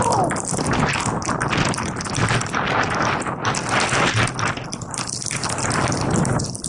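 Skis sliding and carving over fresh snow: an uneven hiss with irregular crackling and scraping, with a brief high tone just after the start.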